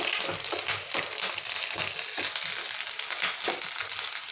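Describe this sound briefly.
Diced coconut sizzling in a spoonful of hot oil in a small aluminium kadai, with frequent small crackles, stirred now and then with a metal spoon. The coconut is being roasted until golden.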